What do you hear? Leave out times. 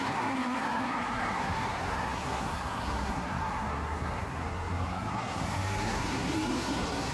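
City street traffic: a steady hum of car engines and tyres.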